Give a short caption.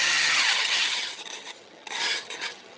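Electric drill with a 1/4-inch bit boring a pilot hole in a tractor's cast-iron transmission housing.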